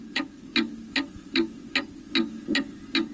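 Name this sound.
clock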